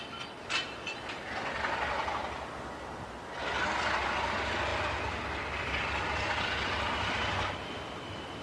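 Alco RS32 diesel locomotive starting to roll slowly, with its engine rumbling. A few sharp metallic clanks come in the first second or so. A few seconds in, a louder rushing noise begins with a thin squeal slowly rising in pitch, and it cuts off near the end.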